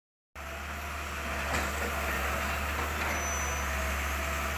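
Hitachi hydraulic excavator's diesel engine running steadily with a low rumble, with a couple of faint knocks about a second and a half and three seconds in.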